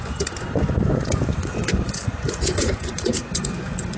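Irregular metallic clicks and clinks of a steel bracket and hardware being handled and fitted, over a low steady rumble.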